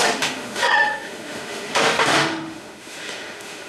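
Microwave oven door being opened and a dish of microwave-thawed mango handled: a few sharp clicks and knocks, the loudest about two seconds in.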